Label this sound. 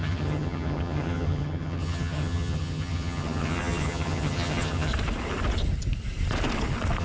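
mountain bike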